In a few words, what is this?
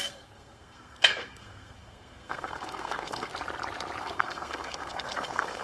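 boiling curry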